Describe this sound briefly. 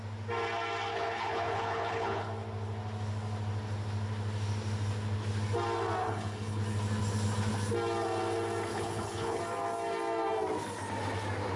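Diesel locomotive air horn sounding six blasts, long and short mixed, for a grade crossing, over the steady low drone of EMD diesel engines.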